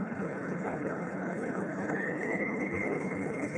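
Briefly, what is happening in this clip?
Airbus A320 jet engines heard from inside the cabin, spooling up for the takeoff roll.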